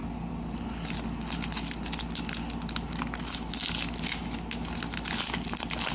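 Foil wrapper of a Panini Legacy football card pack crinkling as it is handled and torn open by hand, a rapid irregular run of crackles starting about half a second in, over a steady low hum.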